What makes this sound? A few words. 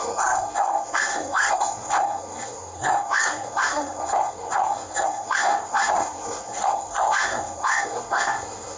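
dog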